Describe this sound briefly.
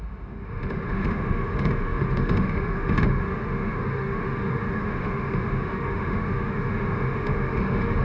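Toyota Land Cruiser HZJ75's 4.2-litre inline-six diesel and drivetrain running as the truck drives a rough dirt and gravel track, a steady low rumble.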